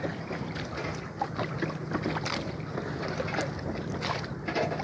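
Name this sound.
octopus handling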